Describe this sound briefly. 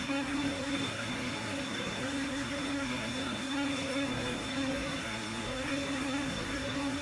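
DMG Mori NLX1500SY CNC turning centre running a boring bar finish pass with high-pressure coolant spraying: a steady hum and hiss with a constant low tone.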